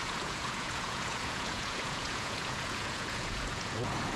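Mountain stream rushing steadily over rock slabs. A little before the end the sound grows louder and deeper.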